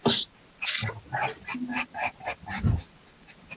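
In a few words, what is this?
pencil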